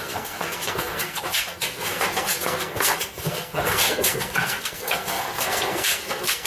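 Scuffing, knocking and rustling of people moving through a cramped, narrow tunnel, with irregular sharp clicks and knocks several times a second.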